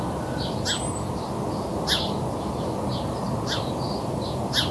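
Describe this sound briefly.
Wild birds chirping and calling: many short chirps throughout.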